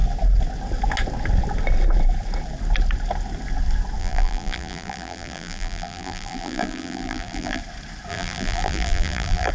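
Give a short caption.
Muffled underwater rumble of moving water around a submerged camera, swelling and easing, with scattered sharp clicks throughout.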